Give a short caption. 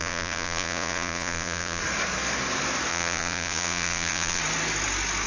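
Toyota Land Cruiser 70's engine running at low revs under load as the truck crawls up a steep rock slope, its pitch rising and falling in steps.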